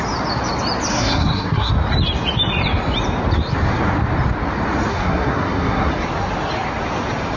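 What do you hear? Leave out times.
Small birds chirping in short, scattered bursts over a steady outdoor background hiss.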